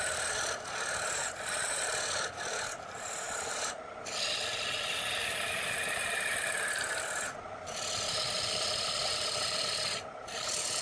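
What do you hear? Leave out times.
A turning tool cutting a redwood blank spinning on a wood lathe: a rough scraping hiss, broken by short gaps as the tool is lifted off and set back on, over the steady hum of the lathe motor.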